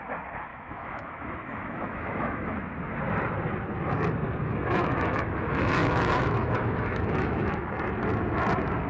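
Fighter jet flying past, its engine noise building steadily to a peak about five and a half seconds in and staying loud.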